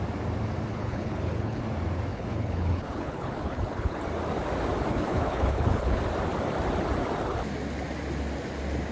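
Shallow river water rushing over stones, a steady flowing noise that gets louder about two and a half seconds in and drops back abruptly near the end.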